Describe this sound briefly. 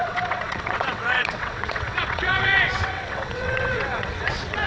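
Rugby players and spectators calling out, voices indistinct and scattered across the field.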